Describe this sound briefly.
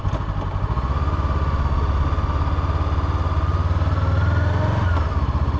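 Honda CBR500R's parallel-twin engine running at low revs during slow riding.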